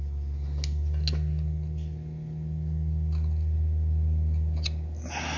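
A few light metallic clicks as a screwdriver tip works against a rocker arm and pushrod in an aircraft engine's rocker box, trying to line them up. Under them runs a steady low hum, and a short rustle comes near the end.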